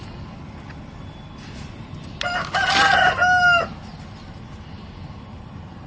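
A rooster crowing once, about a second and a half long, starting about two seconds in, its last note falling away.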